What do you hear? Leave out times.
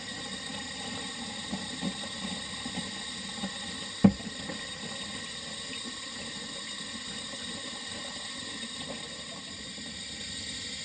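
Tap water running steadily into a utility sink as a dirt bike air filter is rinsed and scrubbed under the stream, with a few sharp knocks.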